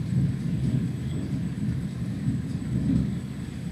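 Low, uneven rumbling background noise with a faint steady high-pitched tone over it.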